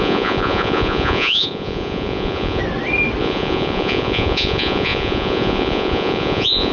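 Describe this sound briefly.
Rose-ringed parakeet whistling: a quick run of soft chattering notes.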